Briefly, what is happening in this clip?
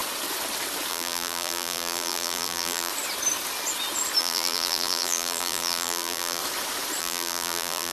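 Steady rushing and trickling of a flowing stream, with a few short bursts of high chirping.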